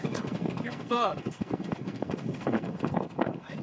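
Voices in the cab of a 1951 International truck, over the low rumble and rattling of the vehicle, with short knocks throughout.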